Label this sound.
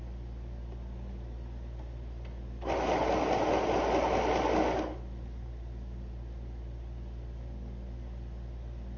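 sewing machine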